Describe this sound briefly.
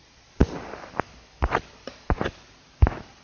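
About eight sharp, dry clicks at uneven intervals.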